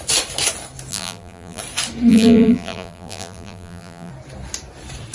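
Scattered light plastic clicks and taps from a small hand tool being handled, with one short hummed vocal note about two seconds in.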